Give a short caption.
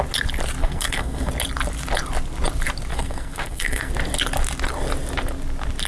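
Close-miked eating sounds: a person chewing and biting mouthfuls of biryani with wet mouth clicks and smacks, and crisp crunches.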